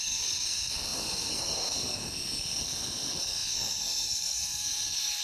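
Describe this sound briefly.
Zip line trolley running fast along a half-inch steel cable: a steady thin whine that slowly drifts lower in pitch, under heavy wind rumble on the microphone.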